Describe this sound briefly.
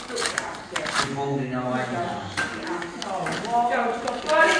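A paper envelope being torn open and handled, with sharp crackles and rips, under indistinct low speech.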